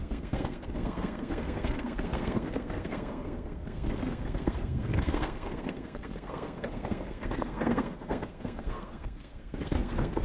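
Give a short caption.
Canyon Strive enduro mountain bike descending a rough downhill trail: continuous rattling of the bike and tyres over rocky ground, with frequent sharp knocks from impacts.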